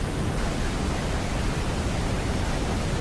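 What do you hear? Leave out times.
Steady pink noise, an even hiss that never changes: the masking layer of a subliminal affirmation recording, with the affirmations themselves buried beneath it.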